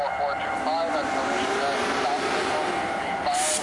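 EMD GP40-2 diesel-electric locomotive running as it moves slowly forward, with indistinct voices over it and a short hiss about three and a half seconds in.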